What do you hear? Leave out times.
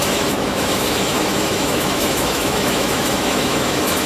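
High-voltage arcing across an LG plasma display panel's glass, fed about 2 kV from stacked microwave oven transformers, making a steady hiss.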